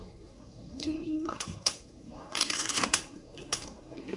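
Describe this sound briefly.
Crunching bites into a hard corn taco shell and chewing, with sharp crackles of the breaking shell.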